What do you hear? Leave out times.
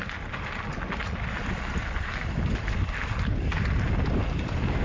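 Wind buffeting the microphone of a helmet-mounted GoPro Hero 7 on a mountain-bike descent, a steady low rumble.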